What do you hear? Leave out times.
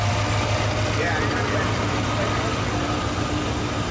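Supercharged Ford F-150 engine idling steadily, heard close up at the open engine bay.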